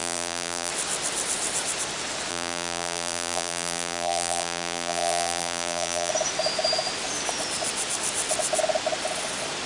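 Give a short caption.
Rural outdoor ambience: a steady hiss with high, rapidly pulsed chirping throughout.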